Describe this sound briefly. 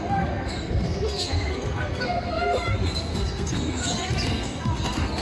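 Basketball dribbled on a hardwood gym floor, repeated bounces echoing in a large hall under spectators' chatter.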